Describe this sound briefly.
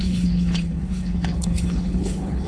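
Close-up chewing and crunching of tortilla chips and food: many small, quick crunches and mouth sounds.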